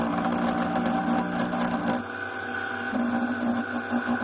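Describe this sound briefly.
A few light clicks.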